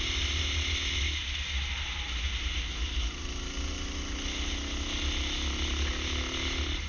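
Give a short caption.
Racing kart engine recorded onboard, its note rising in pitch as the kart accelerates.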